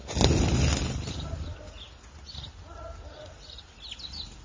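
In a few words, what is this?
small birds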